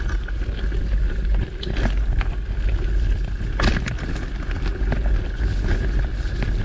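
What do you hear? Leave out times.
Mountain bike riding over a dirt singletrack: a constant heavy rumble of wind buffeting the microphone and tyres rolling on dirt, broken by sharp rattles and knocks from the bike jolting over bumps and roots.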